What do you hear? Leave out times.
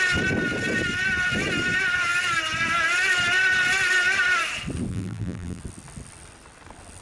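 Cyclone 250 W, 24 V bottom-bracket electric motor whining steadily as it drives the trike through its short chain, its pitch wavering slightly.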